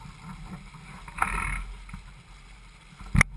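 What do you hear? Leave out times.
Water rushing and splashing against the hull of a Laser 4000 sailing dinghy under way, with a low rumble.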